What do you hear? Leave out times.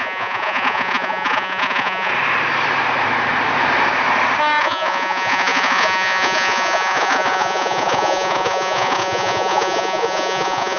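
An InterCity 125 High Speed Train passing through at speed.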